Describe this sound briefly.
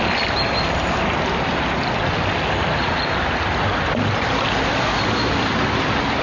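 Riverside field recording: a steady rush of flowing river water.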